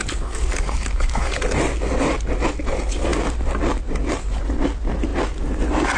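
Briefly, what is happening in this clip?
Biting and chewing a frozen block of shaved ice coated in milk powder, close to the microphone: many crisp cracks and crunches in quick succession as the ice breaks between the teeth.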